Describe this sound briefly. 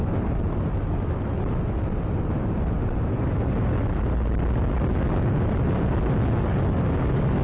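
TVS Apache RTR 160 2V motorcycle's single-cylinder engine running at full throttle as the bike accelerates toward top speed, mixed with heavy wind noise on the camera microphone.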